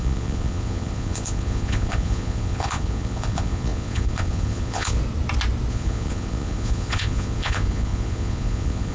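Scattered clicks of a computer keyboard and mouse, about a dozen separate presses at an uneven pace, over a faint low hum.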